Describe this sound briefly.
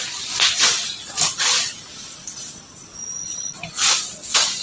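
Dry leaf litter and twigs rustling and crackling in irregular bursts as a person moves and works on the forest floor.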